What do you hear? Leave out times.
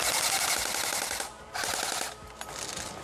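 Airsoft rifle firing on full auto.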